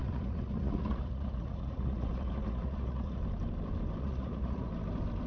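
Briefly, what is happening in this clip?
Johnson 90 hp outboard motor running steadily as the boat moves under way.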